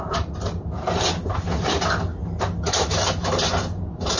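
Rummaging through a kitchen drawer for a teaspoon: utensils clattering in a series of short rattles, loudest near the end, over a steady low hum.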